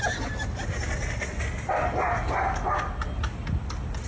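A man laughing hard in about four short, pitched bursts around the middle.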